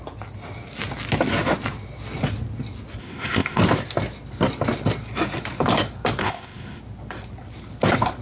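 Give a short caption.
Hammer tapping on a steel car vent-window frame.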